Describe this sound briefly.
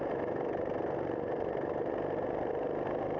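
Racing kart engine running hard.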